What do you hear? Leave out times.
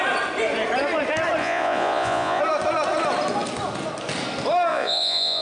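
Basketball game in a gym: many voices of players and spectators calling and shouting throughout, with a basketball bouncing on the court.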